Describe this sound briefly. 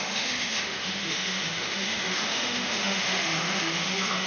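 Motorised TrackMaster toy trains running on plastic track. Their small electric motors and gears whir with a wavering hum, over a steady rattle of wheels and gearing.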